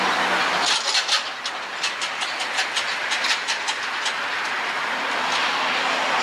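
Steady street traffic hiss from passing cars, with runs of sharp, irregular crackling clicks about half a second in and again near the end as a plastic bottle is handled.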